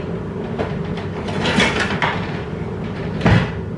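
A kitchen cupboard door shut with a heavy thump about three and a half seconds in, after a few lighter clicks and knocks, over a steady low hum.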